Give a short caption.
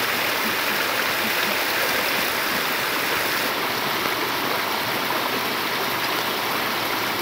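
Shallow mountain stream running over rocks.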